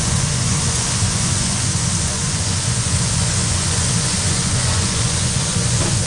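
Cubes of beef sizzling on a hot iron griddle, a steady hiss, over a constant low hum.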